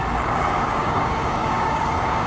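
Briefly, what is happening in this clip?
Inside a Metro Gold Line P2550 light rail car running between stations: the steady rumble of wheels on rail and the car's running gear, with a constant mid-pitched hum over it.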